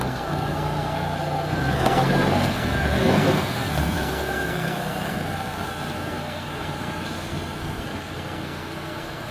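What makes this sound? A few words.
car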